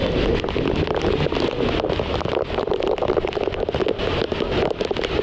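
Heavy monsoon rain pouring down, a loud, steady, dense crackle of raindrops striking close to the microphone.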